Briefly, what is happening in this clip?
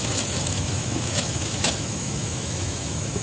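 A steady, high-pitched insect chorus sounding all through.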